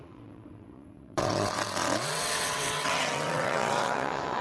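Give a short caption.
Drag race car engines at full throttle, their pitch climbing again and again as the cars launch and run down the strip. The sound comes in several separate takes that cut in and out suddenly.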